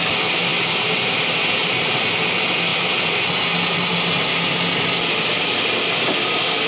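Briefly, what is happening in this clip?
Warner & Swasey No. 2 turret lathe running steadily just after start-up: the drive motor and headstock gearing give a steady mechanical hum.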